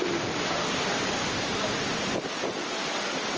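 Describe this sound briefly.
Steady, even rushing noise, with no clear single source standing out.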